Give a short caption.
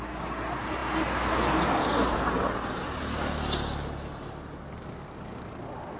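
A road vehicle passing by.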